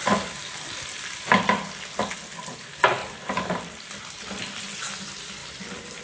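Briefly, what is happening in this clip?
Wire whisk stirring milk sauce (béchamel) in a metal saucepan: irregular clicks and scrapes of the whisk against the pot over the slosh of the liquid.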